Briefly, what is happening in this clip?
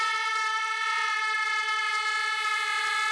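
Several girls screaming "Ah!" together in one long high-pitched held note.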